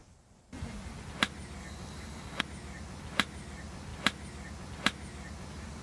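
An iron striking golf balls: six sharp clicks about a second apart, over a steady low hum that starts about half a second in. The shots are topped, the club catching the top of the ball.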